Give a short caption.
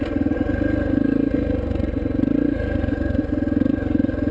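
Yamaha TTR230 dirt bike's four-stroke single engine heard from onboard, revving up through the gears as it pulls away.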